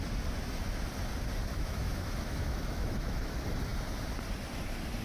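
Steady rushing noise of a mountain stream, with wind buffeting the microphone.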